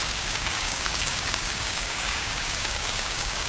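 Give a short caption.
Steady rain: an even hiss with a fine patter of drops that does not change.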